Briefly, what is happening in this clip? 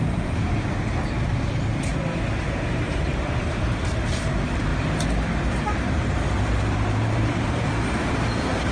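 Street traffic: the steady low rumble of car and truck engines.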